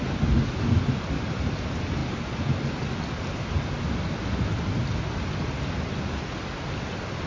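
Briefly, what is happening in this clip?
Steady heavy rain falling on a lawn and trees.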